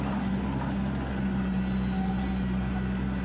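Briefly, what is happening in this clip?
Kubota L4740 compact tractor's diesel engine running as it drives.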